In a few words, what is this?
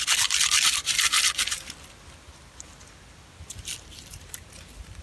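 mortar and pestle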